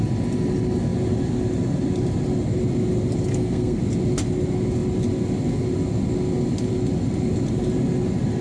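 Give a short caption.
Steady cabin noise inside an Airbus A330-200 in cruise flight: the drone of the jet engines and rushing airflow over the fuselage, heard from a window seat behind the wing.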